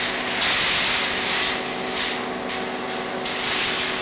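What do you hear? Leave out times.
Automatic wire mesh welding machine running.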